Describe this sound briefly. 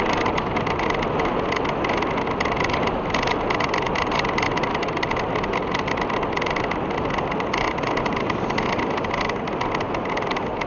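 Mountain bike riding along a paved road, heard from a camera mounted on the bike: a steady rush of tyre and wind noise with the bike rattling and ticking over the road surface.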